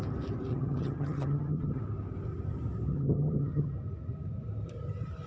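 Low, steady rumble of a car cabin on the move, with a faint thin high tone running through it.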